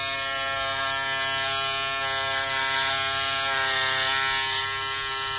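Kemei 1123 electric shaver running with a steady hum as its rear trimmer is run over forearm hair, the tone shifting slightly about four seconds in.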